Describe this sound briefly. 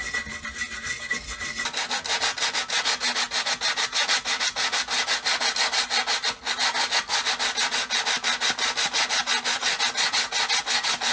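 An abrasive tool scraping continuously on the lamp's metal, taking off rust or old finish.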